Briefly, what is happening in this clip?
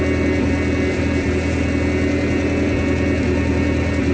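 Skid steer engine idling steadily, with a few faint scrapes of the bale's net wrap being cut.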